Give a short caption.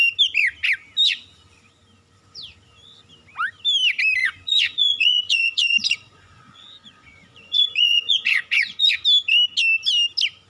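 Oriental magpie-robin singing.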